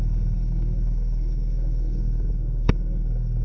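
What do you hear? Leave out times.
Cabin sound of a 2010 Toyota Belta 1300cc stationary with the engine idling, a steady low hum with a faint thin whine and a few light clicks.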